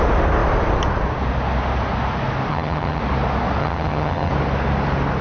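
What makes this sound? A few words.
road traffic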